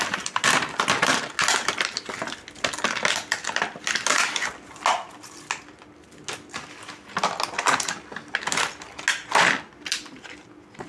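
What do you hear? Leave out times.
Stiff clear plastic blister packaging being pried and peeled open by hand.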